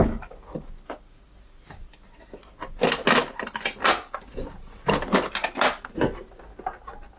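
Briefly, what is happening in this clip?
Hands rummaging through a metal toolbox full of small hardware and nail packets.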